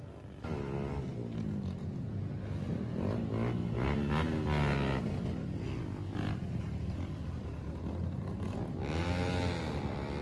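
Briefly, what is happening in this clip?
Motorcycle engines revving hard, the pitch climbing and dropping again and again, with more than one engine heard at times.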